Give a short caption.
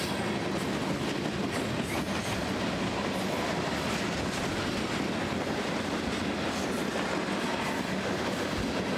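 Freight cars of a mixed freight train (tank cars and covered hoppers) rolling past at close range: a steady rumble of steel wheels on rail with clacking over the rail joints and a steady low drone underneath.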